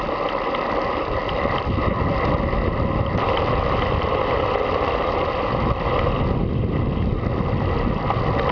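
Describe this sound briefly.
Loud, steady wind rush buffeting the microphone of a handlebar-mounted camera on a road bike moving at speed.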